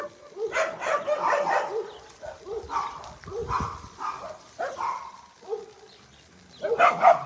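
Dogs barking at play: many short barks in quick succession, with a brief lull about two-thirds of the way through.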